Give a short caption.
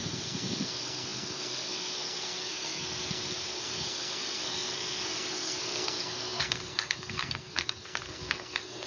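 Aerosol spray-paint cans hissing as paint goes onto a steel roof-rack frame: a long steady spray.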